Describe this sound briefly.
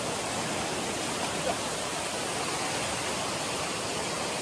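Steady rushing of flowing water, with a few brief knocks.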